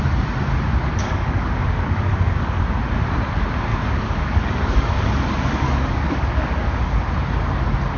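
Steady low rumble of city street traffic and running vehicle engines.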